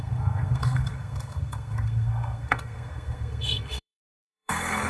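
Mother cat purring, a strong low fluttering drone while she nurses her newborn kittens, with a few faint clicks over it. About four seconds in it cuts off into a moment of dead silence, then a steady outdoor background hiss follows.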